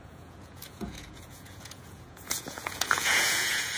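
A breath blown hard into the hole of a folded paper origami balloon to inflate it: about a second of steady airy rushing near the end, just after a few crisp crinkles of the paper.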